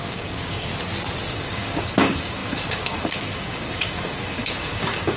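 Shellfish and beef grilling on a wire rack over a charcoal clay stove: a steady high sizzle with scattered sharp pops and clicks. The two loudest clicks, a little after one and a half and two and a half seconds in, come from metal tongs knocking against the grill rack.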